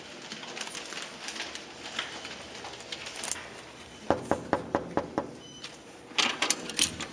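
A quick run of about six knocks, knuckles rapping on a door, a little past the middle, with faint rustling and a few clicks around it.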